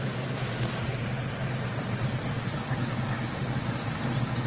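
A steady low mechanical hum with an even hiss behind it, unchanging throughout.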